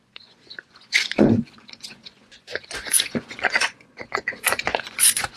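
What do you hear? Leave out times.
Metal parts and hand tools being worked during the disassembly of an old pneumatic circular saw: scattered clicks and a few dull clunks.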